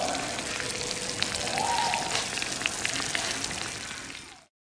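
Freshly baked lasagna's melted cheese topping sizzling: a steady crackling hiss with many small pops, stopping abruptly near the end.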